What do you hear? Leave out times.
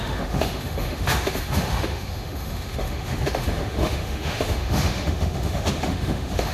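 Passenger coaches of an arriving train rolling past, with a steady rumble and the wheels clattering over rail joints in many short clicks.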